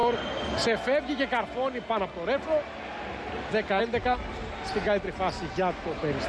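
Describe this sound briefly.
Broadcast sound of a basketball game: sneakers squeaking in short chirps on the hardwood court and the ball bouncing, under a commentator's voice.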